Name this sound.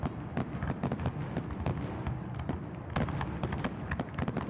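fireworks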